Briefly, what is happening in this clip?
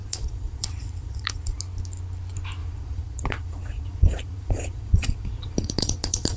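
Fingernails tapping and scratching on a small hand-held object close to the microphone. It begins as scattered single clicks.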